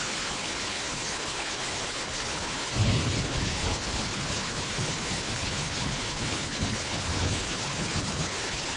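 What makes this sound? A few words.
rain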